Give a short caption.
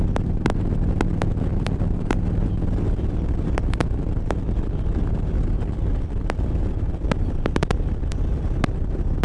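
Vehicle engine and road noise while cruising in traffic: a steady low drone, overlaid with frequent irregular sharp clicks.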